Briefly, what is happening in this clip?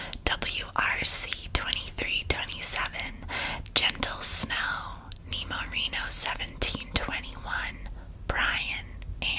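A woman whispering, broken by many short clicks and brief pauses.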